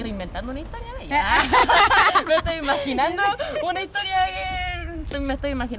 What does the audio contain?
Speech > Solo speech
LA HISTORIA DE LA PINCOYA TERRAPOLIS
Vocal sound of a woman explaining a exert of the Chilean legend of 'Pincoya', a woman coming from the sea. Recorded in Quintero, province of Valparaiso.
legend, Chile, America, pincoya, Vaparaiso, field, South, recording